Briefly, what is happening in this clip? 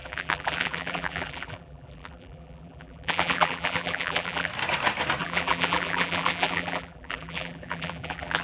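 Crinkly potato chip bag being torn open and handled, a dense crackling.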